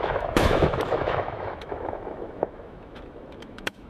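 Miroku MK38 12-bore over-and-under shotgun firing a heavy 40 g load of No. 4 shot: one loud report about half a second in, with the echo of the shot before it still dying away at the start. The report rolls away over a couple of seconds, then a few small clicks near the end as the gun is broken open.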